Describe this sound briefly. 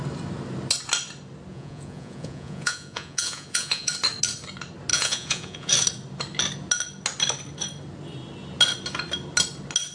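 A metal spoon clinking and scraping against a bowl and baking tray while garlic-spice paste is spooned onto the fish.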